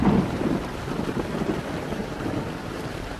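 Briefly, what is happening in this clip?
Heavy rain falling on a tent, a steady dense hiss, with several low rumbles rising through it.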